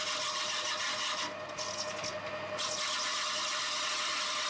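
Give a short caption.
Metal lathe turning a brass bar, the machine running with the hiss of the cutting tool on the brass.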